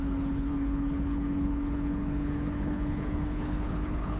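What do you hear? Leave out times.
Air-cooled 3.4-litre flat-six of a 1986 Porsche 911 race car, heard from inside the cockpit at high speed under load.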